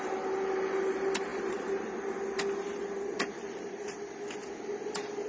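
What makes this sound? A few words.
hoe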